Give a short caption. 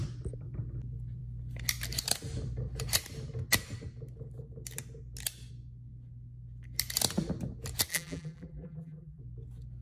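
Beretta 92A1 pistol's action being worked by hand for a function test, its slide racked and its hammer snapping: sharp metallic clicks and clacks in several separate groups with pauses between.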